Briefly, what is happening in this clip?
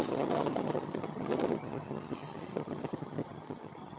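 Electric off-road race car with twin 9-inch DC motors driving hard over dirt: rough tyre, gravel and wind noise, with stretches of electric motor whine that climbs in pitch under acceleration. The sound breaks off and changes abruptly several times.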